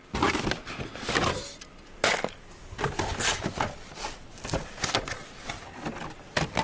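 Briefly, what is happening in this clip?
Ice cubes poured from bags into a plastic cooler, clattering and rattling in several long pours. These give way to shorter clinks and knocks as beer cans are set down into the ice.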